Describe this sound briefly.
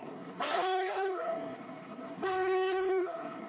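Horn of a WDG4G diesel locomotive sounding four loud blasts.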